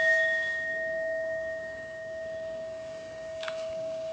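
Altar bell struck once at the elevation of the consecrated host, ringing on with a long, clear, slowly fading tone. Its higher ring dies away about three and a half seconds in, while the lower tone lingers.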